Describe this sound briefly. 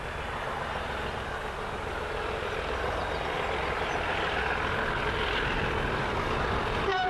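Class 37 diesel locomotives with English Electric V12 engines working hard up a bank, growing steadily louder as the train approaches.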